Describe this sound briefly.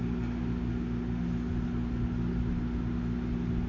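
Steady low hum.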